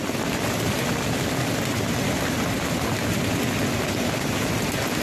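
Rain pattering steadily on the fabric of a tent.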